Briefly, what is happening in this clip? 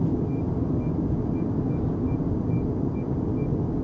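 Steady low road and tyre noise heard inside the cabin of a Tesla Cybertruck cruising at about 34 mph, with no engine sound.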